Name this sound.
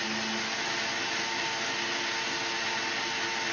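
blender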